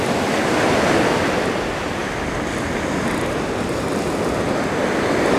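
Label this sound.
ocean waves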